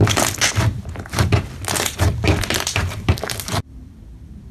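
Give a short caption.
Hands pressing and squeezing slime against a flat surface, trapped air pockets popping in rapid clusters of sharp crackles, with three short pauses.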